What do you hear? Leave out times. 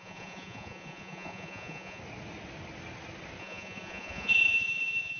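Steady street traffic noise, broken by two sudden cuts.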